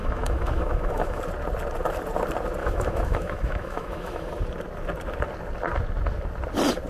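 RadRover 5 fat-tyre electric bike riding along a dirt trail: steady tyre rumble and crunch with wind buffeting the camera mic, and two sharp knocks about five and a half and six and a half seconds in as the bike hits bumps.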